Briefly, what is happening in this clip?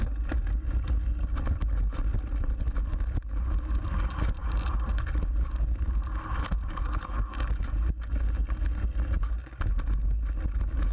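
Mountain bike descending a rough dirt singletrack.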